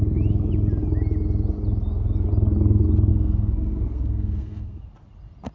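An engine running close by, loud and low, swelling at the start and fading out about four and a half seconds in, with a few bird chirps early on and a short click near the end.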